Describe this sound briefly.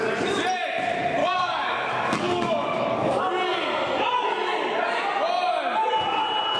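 Live game sound from a pickup-style basketball game in an echoing gym: players' and onlookers' voices calling out over a basketball bouncing on the hardwood.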